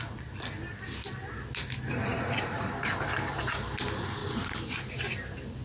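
Small plastic Lego bricks and plates clicking and knocking as they are handled and pressed together: a dozen or so short, sharp clicks at irregular intervals, the loudest about one and a half seconds in.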